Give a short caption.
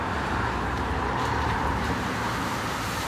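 A road vehicle passing by.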